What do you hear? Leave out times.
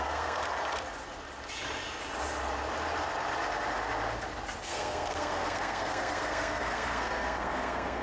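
Heavy Tatra dump trucks driving past, their diesel engines running under load.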